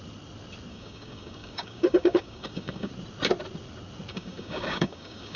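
Clicks and knocks of hand work on a miniature steam locomotive's chassis while the pony truck is fitted: a quick run of about four about two seconds in, then single knocks.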